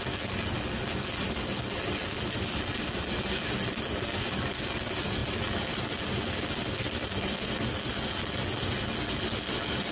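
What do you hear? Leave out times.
Stick (shielded metal arc) welding: a 3.2 mm electrode burning a straight bead on thick steel plate at about 100 amps, the arc giving a steady, continuous crackle with fine spatter pops.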